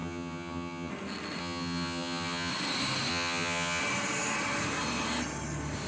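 Bandsaw running and cutting through a glued-up laminated ash and utile frame blank. The cutting hiss builds from about one and a half seconds in and stops suddenly near the end as the blade comes through and the offcut drops free, leaving the saw running.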